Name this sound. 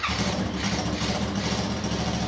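motorcycle engine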